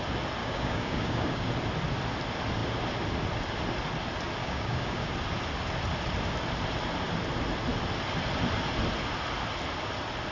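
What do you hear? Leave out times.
Steady rain pouring onto a corrugated sheet roof and leafy plants, a dense even hiss.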